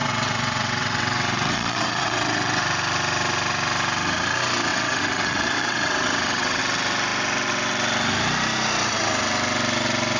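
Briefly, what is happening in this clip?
SYM Mio 50 scooter's 50 cc engine running and being revved over and over with short throttle blips, the pitch climbing and falling each time.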